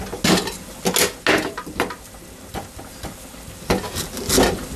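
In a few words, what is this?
knife chopping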